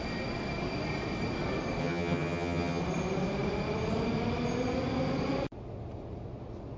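Moscow metro train accelerating out of a station, its motor whine rising in pitch over a few seconds above a loud rumble of wheels. The sound cuts off abruptly about five and a half seconds in, giving way to a quieter steady station hum.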